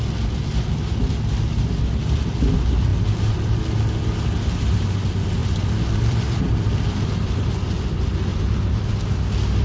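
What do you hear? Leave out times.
Car driving on a rain-soaked road, heard from inside the cabin: a steady low engine and road hum under the hiss of tyres on wet pavement and rain on the windshield.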